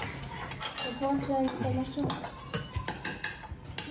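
Metal spoons clinking and scraping against ceramic soup bowls during a meal: a run of sharp clinks.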